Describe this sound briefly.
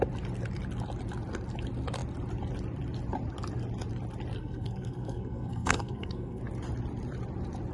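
German Shepherd puppy eating a raw meal mixed with kibble from a stainless steel bowl: irregular chewing and crunching, with sharp clicks against the bowl, over a steady low hum.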